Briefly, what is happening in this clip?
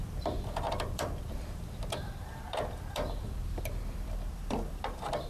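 Door trim panel of a Toyota Commuter van's sliding door being pulled and pried off, its plastic retaining clips giving sharp clicks and snaps at uneven intervals. A steady low hum runs underneath.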